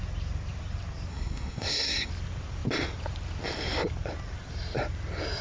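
A man taking about five sharp, hissing breaths in through the mouth, drawing in smoke; the longest and loudest comes about two seconds in.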